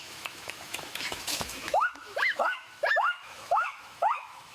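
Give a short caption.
Scattered crackling clicks.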